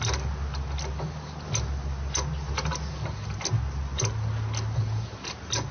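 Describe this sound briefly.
Socket ratchet clicking in short runs as a nut on a car's front strut is turned.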